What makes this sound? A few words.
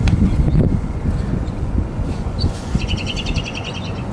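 bird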